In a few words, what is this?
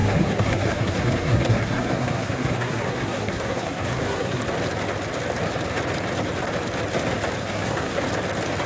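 thunder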